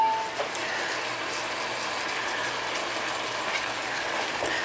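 Beer and water simmering in an uncovered wok of potatoes: a steady bubbling hiss. A brief metallic ring fades right at the start.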